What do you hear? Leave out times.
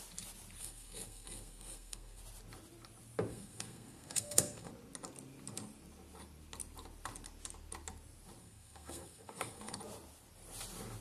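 Metal clinks and clicks of a small bearing puller being handled and fitted onto an electric motor armature, its jaws and screw parts knocking together.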